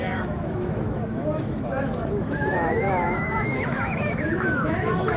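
Overlapping chatter of players and spectators at a baseball field, with a long high-pitched call held for about two seconds from about two seconds in.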